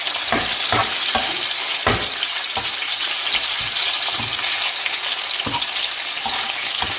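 Strips of beef searing in hot oil in a frying pan, a steady sizzle, while a metal utensil turns the pieces, making scattered clicks and scrapes against the pan; the sharpest click comes about one and a half seconds in.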